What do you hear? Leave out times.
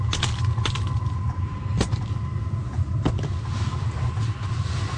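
Handling sounds of ice-fishing gear and a caught whitefish: scattered sharp clicks and light knocks.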